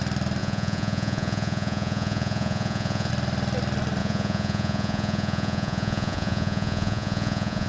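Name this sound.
engine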